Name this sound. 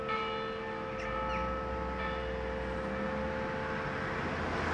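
church bell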